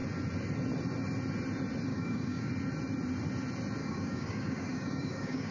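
Double-stack intermodal freight train rolling steadily past at close range: a loud, even rumble of wheels on rail with a steady hiss over it.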